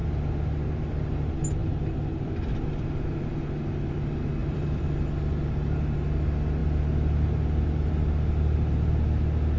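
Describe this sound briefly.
Steady low rumble of a bus's engine and tyres heard from inside the cabin while it travels at an even speed, with a few faint clicks and rattles.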